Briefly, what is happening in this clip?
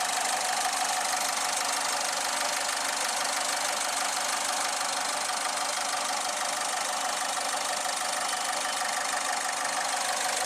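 Ford Figo's Duratorq TDCi diesel engine idling steadily.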